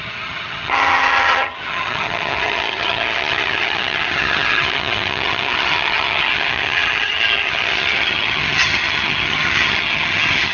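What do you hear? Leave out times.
A freight train hauled by EMD two-stroke diesel locomotives.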